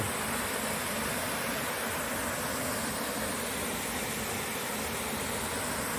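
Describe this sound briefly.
Waterfall pouring down a rock face into a pool: a steady, even rush of falling water.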